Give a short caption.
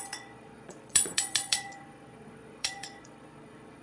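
A teaspoon clinking against glass in three quick runs of sharp clinks, each clink leaving a short ringing tone.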